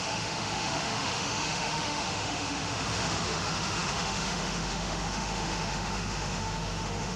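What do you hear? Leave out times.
A truck's diesel engine running steadily as it drives slowly over a rough dirt road, heard from inside the cab.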